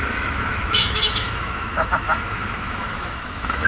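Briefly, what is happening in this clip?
Honda CRF250L single-cylinder four-stroke engine running under a loud rush of wind on a helmet-mounted microphone while riding at speed.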